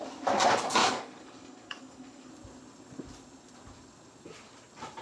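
Kitchen handling noise while green pancake batter is poured from a bowl into a pan: a brief loud scraping rustle about half a second in, then a few faint clinks of the bowl and utensil.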